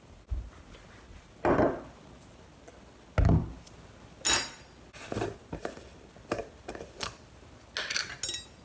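Kitchen handling sounds while making peanut butter toast: bread slices and a table knife set on a plastic cutting board, and a jar of peanut butter put down on the stone countertop and its plastic lid unscrewed. About eight separate knocks and clinks, with a heavy thud about three seconds in.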